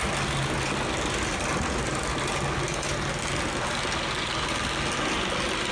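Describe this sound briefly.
Märklin E141 model electric locomotive and two Piko coaches running on the model railway track: a steady rattle of small metal wheels rolling over the rails with fast fine clicking, over a low motor hum.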